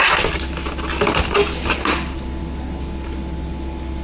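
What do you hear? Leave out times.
Packaging being handled: irregular clicks, taps and crinkles from a plastic tray and wrappers as neckband earphones are taken out, over a steady low hum.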